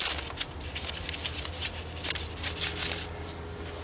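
Sharp knife trimming a raw brisket, shaving its edges round: a few short slicing and scraping sounds.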